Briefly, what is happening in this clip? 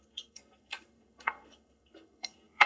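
A person eating close to the microphone.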